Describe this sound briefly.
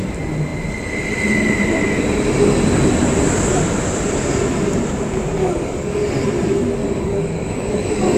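Train running past at close range.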